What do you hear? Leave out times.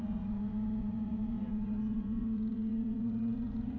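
Small car engine heard from inside the cabin under hard acceleration on a track.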